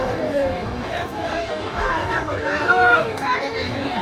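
Crowd of people talking over one another, with a louder voice calling out about two seconds in and again around three seconds in.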